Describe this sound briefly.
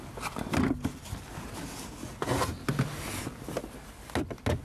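Irregular clicks, knocks, rattles and scrapes as hands work the hard plastic centre-console trim around the handbrake of a 2003 Hyundai Santa Fe.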